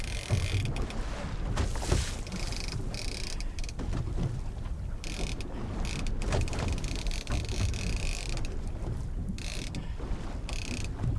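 Fishing reel whirring in several spells, some short and one about three seconds long, while a big fish pulls hard on the bent rod. Steady wind noise on the microphone runs under it.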